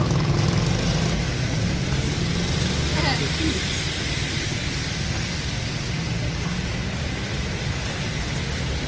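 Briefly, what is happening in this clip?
City street traffic: a steady low rumble of passing cars and scooters.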